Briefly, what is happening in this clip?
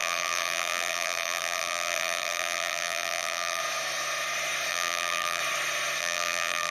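Tractor running with a PTO-driven NEWBANG DRM165 drum mower cutting dense tall grass: a loud, steady mechanical whine that holds its pitch throughout.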